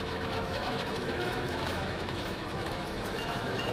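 Casino table ambience: indistinct background chatter with light clicking of roulette chips as the dealer handles them on the layout.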